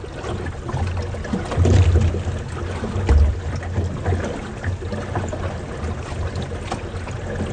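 Water gurgling and trickling along the hull of a small wooden sailing dinghy under way, with an uneven low rumble (loudest about one and a half and three seconds in) and a few light clicks and knocks.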